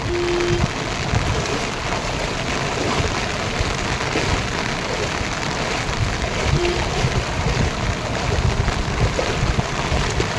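Steady hiss of rain falling on shallow floodwater.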